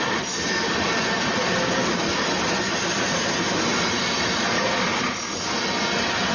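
Freight train of covered hopper cars rolling past close by: a loud, steady rush and rattle of steel wheels on rail.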